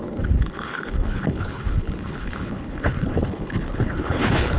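Water slapping against a small inflatable boat, with wind buffeting the microphone and irregular low knocks; a louder rush of noise near the end.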